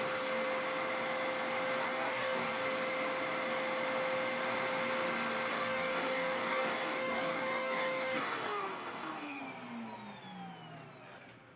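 Dyson upright vacuum cleaner running with a steady whine. About eight seconds in its motor winds down, the pitch falling and fading over a few seconds as it is switched off.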